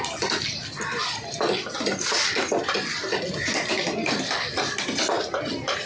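Knife blows and scraping on a chopping block as a large fish is cut up: a string of irregular sharp knocks and clatter.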